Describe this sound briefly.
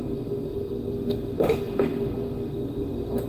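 Metal spoon scraping and tapping against a plastic mini food-processor bowl of chopped onion and tomato: a few light knocks.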